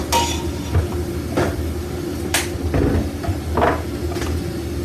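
Irregular sharp clicks and knocks, about eight in five seconds, from a metal cooking utensil and spice containers being handled against a stainless steel pot and the counter, over a steady low hum.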